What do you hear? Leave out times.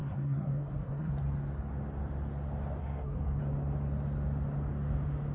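A motor running steadily, an even low hum that holds one pitch.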